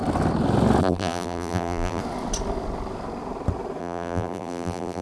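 Motor of a homemade ball-launcher spinning up its pair of rubber wheels, rising to a peak about half a second in, then running steadily with a rattle and a few sharp knocks.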